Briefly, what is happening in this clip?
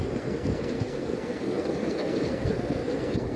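Skateboard wheels rolling over asphalt: a steady low rumble.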